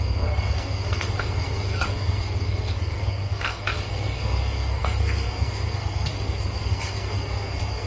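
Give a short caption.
Steady high chirring of night insects over a low steady hum, with scattered light clinks of metal spoons against plates as people eat.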